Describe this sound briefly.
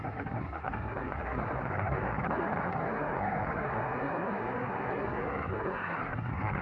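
A giant kauri pine crashing down as it is felled.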